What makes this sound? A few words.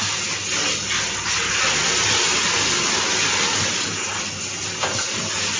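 water tap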